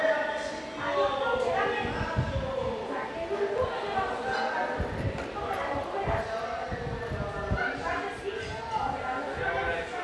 Madrid, Spain - Madrid courtyard arguments
Cheap hotel in Madrid, arguments between woman and husband, singing...
sony MS microphone. Dat recorder